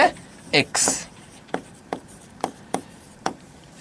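A pen or stylus writing on an interactive display, with about five short, sharp taps of the tip on the screen in the second half.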